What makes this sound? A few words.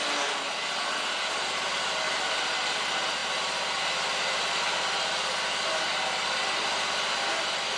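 mower engine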